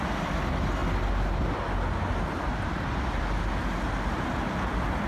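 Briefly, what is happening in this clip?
Steady road traffic on a busy dual carriageway: cars, vans and heavy lorries passing, with continuous tyre noise and a deep engine rumble.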